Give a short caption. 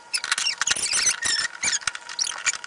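Fast-forwarded audio of a plastic toy being put together: voices sped up into high-pitched, squeaky chatter mixed with rapid clicking and rattling of plastic parts.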